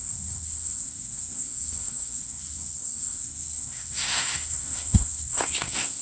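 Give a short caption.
Steady high-pitched hiss with a low rumble underneath, broken by a handful of sharp clicks and rattles of gravel stones being handled.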